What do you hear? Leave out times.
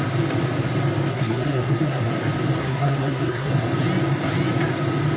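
Tomato sambal frying in a wok over a steady low hum, with a few faint scrapes of a spatula stirring it.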